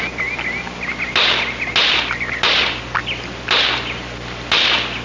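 A gun fired six times, sharp cracks roughly a second apart, over a puppy as it eats. The shooting is there to get the pup used to gunfire so it will not become gun-shy.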